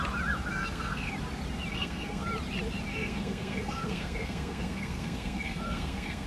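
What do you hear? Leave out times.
Several birds calling.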